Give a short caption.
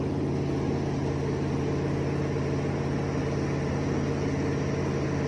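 Jet boat engine running steadily, a constant drone that holds one pitch throughout.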